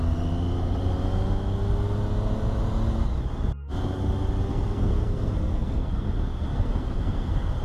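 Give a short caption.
Triumph Tiger 800's inline three-cylinder engine running under way, its pitch rising steadily as the bike accelerates, with wind rushing over the helmet microphone.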